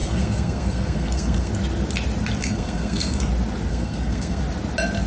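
Fingers picking through mussels and shrimp in sauce in a glass bowl: a handful of light, scattered clicks of shell against glass over a steady low hum.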